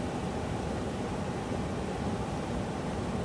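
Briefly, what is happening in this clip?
Waterfall pouring over a rock ledge into a pool, a steady rush of falling water close by.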